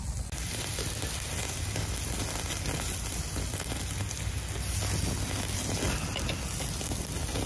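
Pork and venison shashlik skewers sizzling over wood embers, with scattered small crackles and pops.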